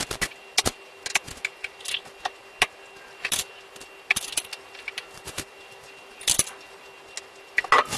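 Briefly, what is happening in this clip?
Scattered clicks, taps and light scrapes of a spatula against a stainless-steel Thermomix mixing bowl as whipped egg whites are scooped out over a cake.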